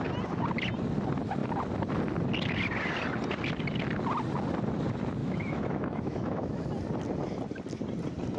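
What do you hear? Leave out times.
Wind buffeting the microphone: a loud, steady low rumble.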